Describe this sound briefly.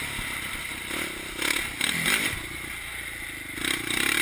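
Polaris Predator 500 quad's single-cylinder four-stroke engine revving under way.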